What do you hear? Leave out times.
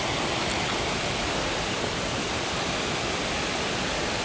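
Steady rush of fast-flowing river water, an even, unbroken noise.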